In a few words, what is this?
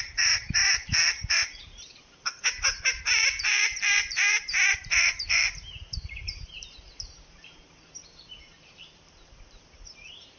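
duck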